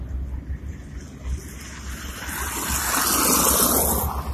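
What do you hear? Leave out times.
A car passing close by on the road.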